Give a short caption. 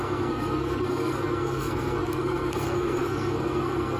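Steady mechanical hum of a running appliance or fan.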